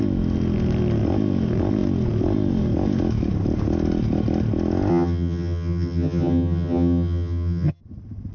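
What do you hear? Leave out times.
Pit bike's small single-cylinder four-stroke engine being ridden hard, its pitch rising and falling again and again as the throttle is opened and closed.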